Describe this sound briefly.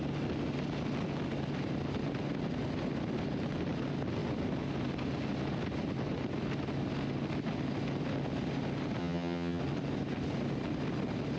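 Harley-Davidson Iron 883's air-cooled V-twin running at a steady cruise of about 50 mph through a Vance & Hines exhaust, its note holding even, with wind rushing over the microphone.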